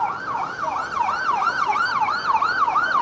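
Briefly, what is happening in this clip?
Police escort siren. It starts as a steady, fast-warbling tone.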